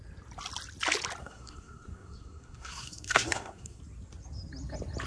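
Water splashing and trickling in three short strokes a couple of seconds apart, like a paddle dipping beside a small boat on a stream, over a low steady rumble.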